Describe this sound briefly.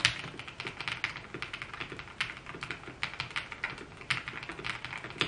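Continuous fast typing on a compact mechanical keyboard: a steady stream of key clicks.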